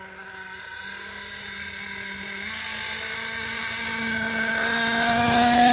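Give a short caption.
HPI Savage 4.6 RC monster truck's small nitro engine running at a steady high pitch, edging up in pitch and growing louder.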